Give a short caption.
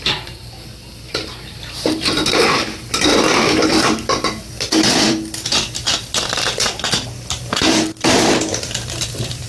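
A metal ladle stirring corn kernels around an aluminium pressure-cooker pot, scraping the metal and setting the dry kernels rattling, with irregular clinks and scrapes and a couple of brief pauses.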